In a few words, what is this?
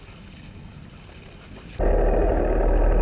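underwater noise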